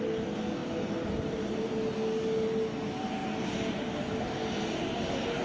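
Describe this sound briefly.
Boeing 737 jet's CFM56 turbofan engines running steadily at taxi power: an even whine with a few held tones over a broad rush.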